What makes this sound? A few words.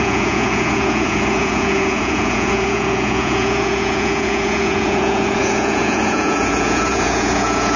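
street sweeper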